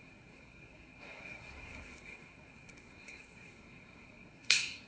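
Benchmade Griptilian 551S folding knife flicked open: one sharp click about four and a half seconds in as the blade swings out and the AXIS lock snaps into place. Before it, a soft rustle of the hand shifting its grip on the handle.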